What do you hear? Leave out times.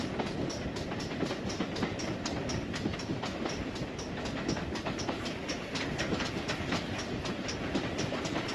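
Passenger train running along the line, heard from aboard a coach.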